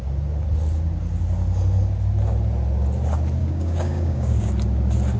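Low engine rumble of a passing motor vehicle, swelling about half a second in, holding steady, then easing off near the end. A few faint crunching clicks of footsteps on the forest floor are mixed in.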